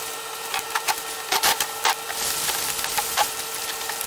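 Small metal parts and hand tools handled on a Weber carburetor during bench assembly: a scattered series of sharp clicks and taps, the loudest cluster about one and a half to two seconds in, over a faint steady hum.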